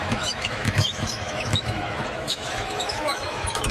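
Basketball being dribbled on a hardwood court, a few short thuds, with sneakers squeaking and the arena crowd murmuring behind.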